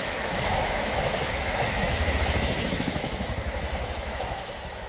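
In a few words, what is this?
train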